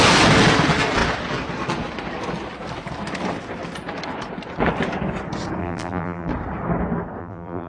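Thunder from a close lightning strike: a sudden, very loud crack right at the start, then rumbling and crackling that slowly fades away.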